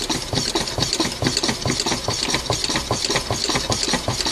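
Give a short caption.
Homemade Coke-can Stirling engine running: its crank and linkage click in a steady rhythm that quickens and grows louder as the engine speeds up.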